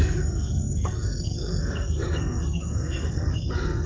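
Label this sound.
rooster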